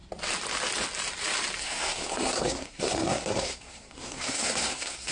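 Plastic poly mailer bag crinkling and rustling in irregular bursts as it is handled and cut open with scissors, loudest around the middle.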